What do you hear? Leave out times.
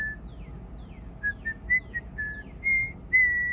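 A person whistling at a cat: a run of short chirpy whistled notes, many sliding down in pitch.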